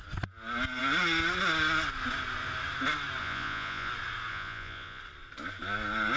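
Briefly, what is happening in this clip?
KTM 125 SX single-cylinder two-stroke motocross engine under hard riding, its pitch rising and falling over and over as the throttle is worked through the gears.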